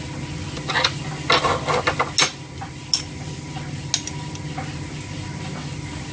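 Scattered light metallic clicks and clinks as a steel combination spanner is handled and fitted onto the gauge nut of a brass inline fuel-pressure adapter. The sharpest click comes about two seconds in, with fainter ones after it.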